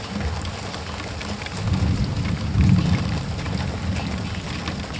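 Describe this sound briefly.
Heavy rain falling, with drops ticking close by, under two low rolls of thunder.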